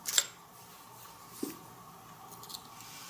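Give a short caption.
Handling sounds of a Maglite flashlight being reassembled: clicks and a short rattling clatter as the 18650 cell in its 3D-printed adapter goes into the aluminium body.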